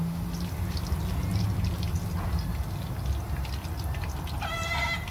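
Sliced onions frying in hot oil in a wok, with faint crackling over a steady low rumble. About four and a half seconds in, a short high-pitched cry holds one pitch for about half a second.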